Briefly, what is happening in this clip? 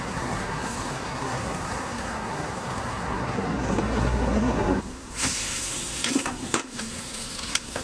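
Bungeoppang batter sizzling steadily in hot fish-shaped iron molds, with scattered clicks and knocks from the molds being worked.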